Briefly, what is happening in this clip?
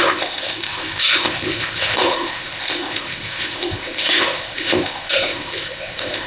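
Mung bean sprouts being stir-fried in a wok.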